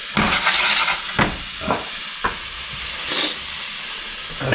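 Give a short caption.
Peas, onion and capocollo sizzling in a stainless steel skillet over a low steady hum.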